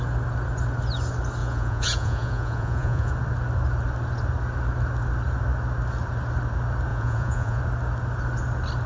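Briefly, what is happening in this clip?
Steady low rumble of road traffic.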